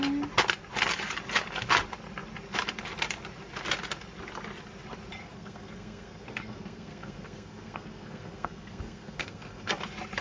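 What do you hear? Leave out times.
Kitchen knife chopping on a wooden cutting board.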